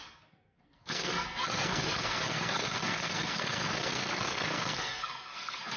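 Cordless impact wrench hammering as it tightens the car's subframe bolts, in steady runs. The sound is briefly silent about half a second in.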